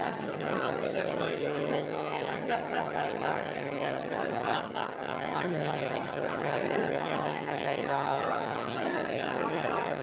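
Many people talking at once in small groups: steady, overlapping chatter that fills a large room, with no single voice standing out.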